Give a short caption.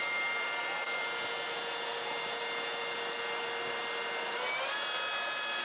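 Large mobile crane running under load as it hoists a heavy structure, a steady mechanical whine from its engine and hydraulics.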